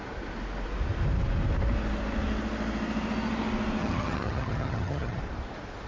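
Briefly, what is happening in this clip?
Street traffic noise with a motor vehicle passing.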